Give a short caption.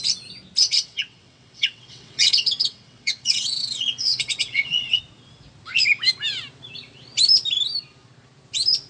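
Oriental magpie-robin singing hard in its aggressive fighting mode, phrase after phrase of varied whistles, trills and chirps with short pauses between, pouring out its full repertoire.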